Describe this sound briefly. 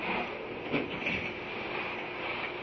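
Work on a furnace.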